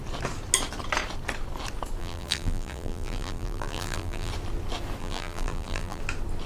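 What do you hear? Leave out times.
A person chewing and biting food from a Japanese bento box of sushi, sashimi and tempura, close to a clip-on microphone, with irregular small wet mouth clicks.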